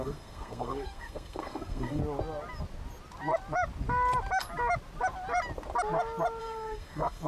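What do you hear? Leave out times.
Geese honking, a long run of short calls one after another.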